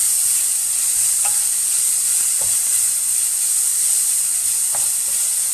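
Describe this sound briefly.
Chopped vegetables sizzling in oil in a hot wok with a steady hiss, while a wooden spatula stirs them and taps and scrapes the pan in short ticks.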